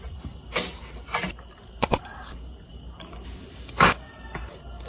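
A few light clicks and taps of dishes and utensils on a table, including a quick double click, then one louder knock about four seconds in as a dish is set down on the table.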